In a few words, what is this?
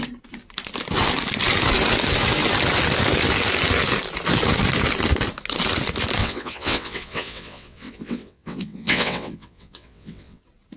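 candy wrapper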